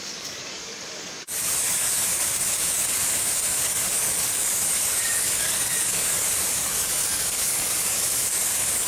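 Running water splashing from a trickling spring for about a second and a half, then an abrupt change to the louder, steady rush of a small waterfall pouring into a pool.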